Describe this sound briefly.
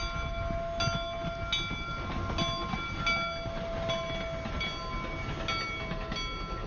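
Union Pacific No. 119 4-4-0 steam locomotive.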